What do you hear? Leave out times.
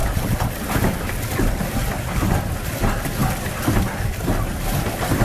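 Wind rumbling on the microphone over water splashing against the hull of a moving electric pedal boat: a steady noisy wash with small, irregular surges.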